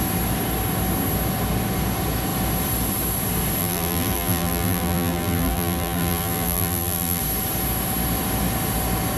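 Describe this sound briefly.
Parked Gulfstream business jet's turbine running steadily at idle: a constant high-pitched whine over a low rumble.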